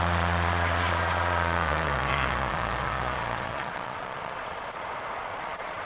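A heavy construction vehicle's diesel engine running with a deep, steady rumble and a slowly falling whine above it. The rumble cuts off suddenly about three and a half seconds in, leaving a steady hiss.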